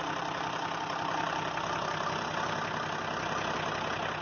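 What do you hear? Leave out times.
Volvo F408's TD40 diesel engine idling steadily after a leaking, cracked injector washer was replaced.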